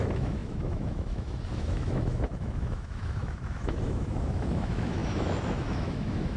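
Heavy wind buffeting the microphone: a dense, fluttering low rumble with a hiss above it. Two faint clicks come in the middle, a little over a second apart.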